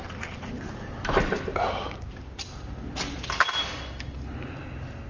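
Metal parts knocking and clinking as a steel outboard shift linkage rod is handled at a bench vise. There are several separate knocks, and one sharp clink about three and a half seconds in rings briefly.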